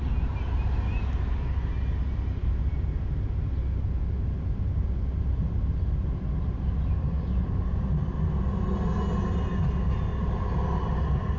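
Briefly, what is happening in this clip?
Street tramway heard from inside a stopped car: a steady low rumble of traffic and trams.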